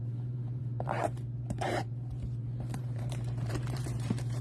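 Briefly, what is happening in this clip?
Plastic shrink-wrap being torn and crinkled off a cardboard trading-card box: several short rips.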